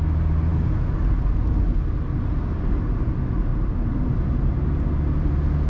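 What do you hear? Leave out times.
Mazda ND Roadster's four-cylinder engine running under way with tyre and wind noise, heard from inside the open-top cockpit.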